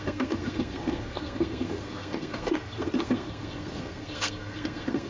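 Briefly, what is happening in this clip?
Hand screwdriver driving small screws through a plastic switch plate into a tennis stringing machine's body: scattered clicks and scrapes of the tool in the screw heads, over a faint steady hum.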